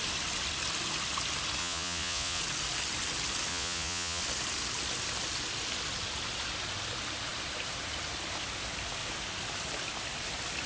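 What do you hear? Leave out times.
Water of a pondless waterfall splashing and trickling down over rocks: a steady, even hiss of running water.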